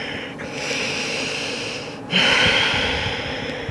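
A woman's slow, deep breathing close to the microphone: a soft breath in, then a louder breath out starting a little past halfway and fading away.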